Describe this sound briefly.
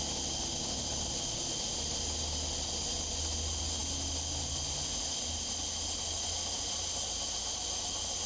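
Titan model live steam engine running steadily under steam from a gas-fired boiler, with its flywheel and governor turning: a steady high hiss over a low hum that swells and eases.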